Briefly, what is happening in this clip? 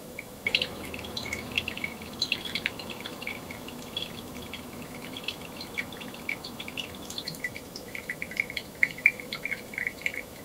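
Freshly poured coffee draining through the paper filter of a Hario glass pour-over dripper into the server below, heard as faint, scattered drips and small pops from the wet coffee bed.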